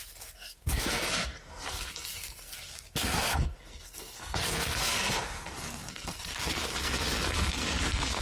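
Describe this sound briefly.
Gym chalk being crushed and pressed by hand: a string of soft, powdery crunches with several sharper ones.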